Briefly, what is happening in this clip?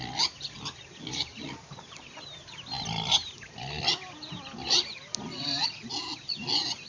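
Backyard chickens clucking and young chicks giving many short high peeps.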